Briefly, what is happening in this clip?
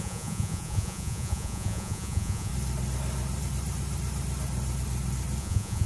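Small-block Chevy 350 V8 idling cold on a newly fitted HEI distributor.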